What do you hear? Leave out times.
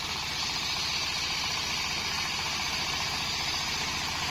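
Stationary engine running steadily, driving a homemade circular sawmill, with the saw blade cutting through coconut-palm timber as the log is fed along the table.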